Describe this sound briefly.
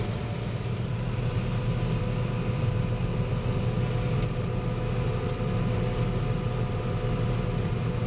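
John Deere combine harvesting soybeans, heard from inside the cab.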